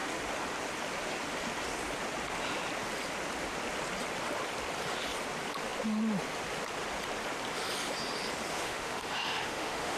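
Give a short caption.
Rocky jungle stream running steadily. A few short low hums and faint mouth clicks from someone eating come through now and then.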